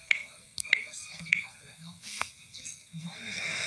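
Three sharp taps on a smartphone touchscreen, about 0.6 s apart, as invites are sent one after another, followed by a soft hiss near the end.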